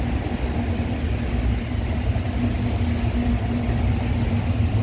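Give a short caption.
N700-series Shinkansen train pulling out of the station, a steady rumble with a low hum.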